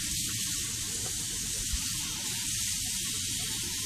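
Kitchen sink faucet running in a steady hiss, its stream splashing onto a cat's soaked fur as the shampoo is rinsed out.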